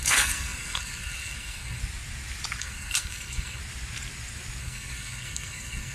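A fishing rod and line swishing once, short and sharp, about half a second in, then a few sharp clicks from the reel near the middle, over a steady low rumble.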